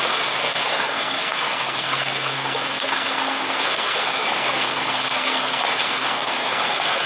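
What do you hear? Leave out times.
Heavy rain pouring steadily on leafy trees, an even hiss of falling water.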